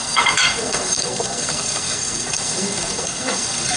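Food sizzling on a hot teppanyaki griddle while a steel spatula and knife scrape and clink against the plate. A cluster of sharp metal clinks comes about half a second in.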